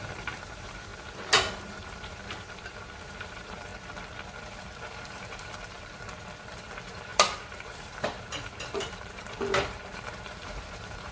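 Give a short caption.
Beef bulgogi simmering and bubbling in a stainless steel pot, with a few sharp knocks of a utensil against the pot.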